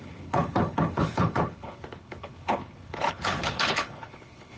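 Hard knocking: a rapid run of about six sharp knocks, then more knocking in two shorter runs.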